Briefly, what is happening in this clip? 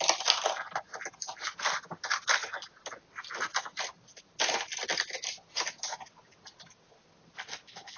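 Baking paper crinkling and crackling in many short, irregular strokes as it is gently peeled away from the sides of a freshly baked castella.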